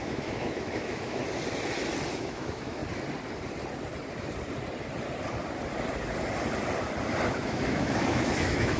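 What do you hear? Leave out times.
Rough sea surf breaking and washing over concrete breakwater blocks in a continuous wash that swells and eases, with wind buffeting the microphone.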